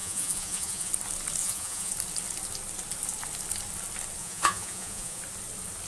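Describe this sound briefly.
Poha-and-potato rolls deep-frying in hot oil in a kadhai.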